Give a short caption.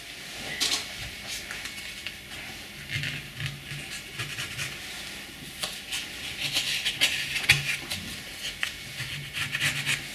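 Fingertips and a plastic rib rubbing and scraping leftover dried porcelain slip off the face of a plaster casting mould, a faint, irregular scraping with small clicks.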